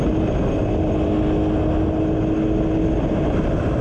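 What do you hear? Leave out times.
A motor vehicle on the move: a steady rush of wind and road noise over an engine hum that rises and falls in pitch several times as the speed changes.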